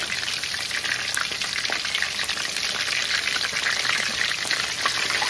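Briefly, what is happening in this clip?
Battered chicken strips frying in hot oil in a stainless steel skillet.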